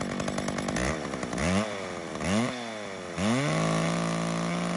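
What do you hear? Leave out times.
McCulloch Pro Mac 650 two-stroke chainsaw with an ungoverned carburettor.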